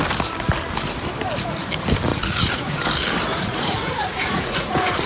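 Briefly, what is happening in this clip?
Ice skate blades scraping and gliding on ice.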